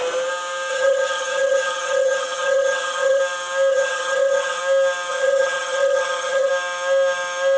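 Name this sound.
lift motor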